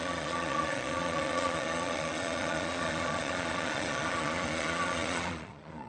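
Vacuum pump of a thermo-vacuum forming machine running with a steady hum, holding vacuum under a freshly formed ABS plastic sheet. Near the end it is switched off and winds down, sagging in pitch, then stops.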